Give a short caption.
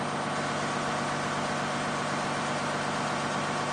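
TURBOPELLET pneumatic pellet-loading machine running steadily, its motor-driven blower making an even hum whose pitch shifts a little a few times.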